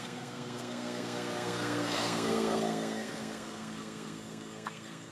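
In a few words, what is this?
motor vehicle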